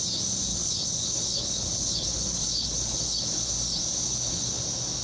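Insects trilling outdoors in a steady, high-pitched chorus that pulses evenly, dipping a little under twice a second.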